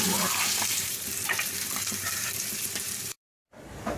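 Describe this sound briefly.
Fish frying in hot oil in a pan: a steady sizzle with scattered crackles and pops.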